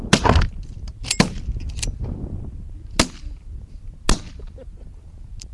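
Shotguns firing at geese: a volley of four or five loud shots roughly a second apart, the last one loudest, with a short echo after it.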